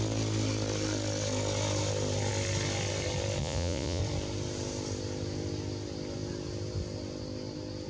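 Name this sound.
vehicle engine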